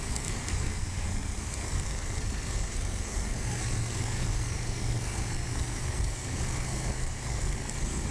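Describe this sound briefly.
Motorcycle engine running at road speed, with wind rush on the bike-mounted camera's microphone.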